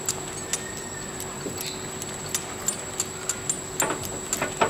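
Irregular light metallic clicks and clinks from a steel-mesh animal transport cage as the orangutan inside handles the bars, about a dozen in all, with a few louder knocks near the end.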